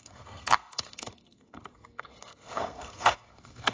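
Plastic packing and cardboard crinkling and rustling as a blister-carded Hot Wheels car is pulled out of a shipping box, with several sharp crackles, the loudest about three seconds in.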